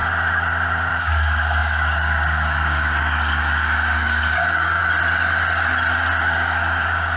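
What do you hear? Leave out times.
Engine-driven homemade band sawmill running, its blade cutting through a log.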